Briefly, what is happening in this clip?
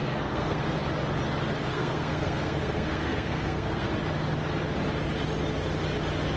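Huge Komatsu PC7000 mining excavator running and digging, with a steady low engine drone.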